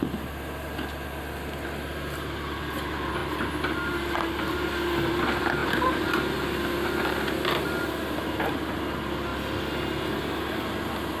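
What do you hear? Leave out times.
Diesel engine of a working excavator running steadily, with a few scattered knocks and clinks.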